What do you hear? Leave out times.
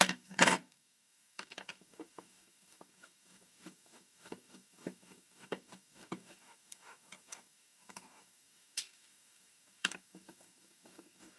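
Handling clicks and light knocks of a round LED ceiling panel's metal back and a screwdriver against it.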